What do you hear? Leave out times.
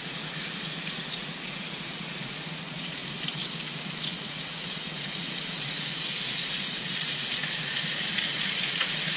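Floured brook trout fillets sizzling in hot canola oil in a nonstick frying pan, with scattered crackles.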